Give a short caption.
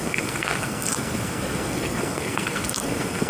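A person chewing a bite of a soft slider burger close to the microphone.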